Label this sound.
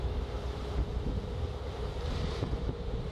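wind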